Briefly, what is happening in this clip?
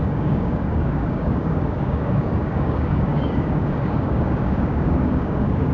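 Steady hum of distant city traffic.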